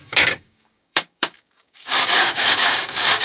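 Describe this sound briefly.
Hand work on carbon fiber parts: a series of short rubbing and scraping strokes with a few sharp clicks.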